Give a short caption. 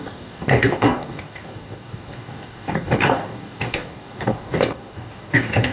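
Cast iron parts of a 1940 Hercus lathe's cross slide and compound rest clinking and knocking as they are handled and fitted together by hand, with irregular metallic clatters spread throughout.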